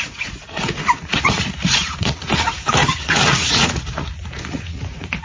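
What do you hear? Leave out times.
Miniature schnauzer puppies giving short high cries now and then over constant scuffling, scratching and light knocking as they clamber about on a blanket.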